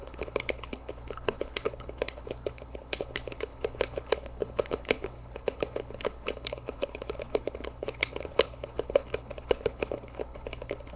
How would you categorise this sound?
Sound effects > Objects / House appliances